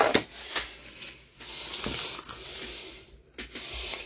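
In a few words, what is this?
plastic wrapping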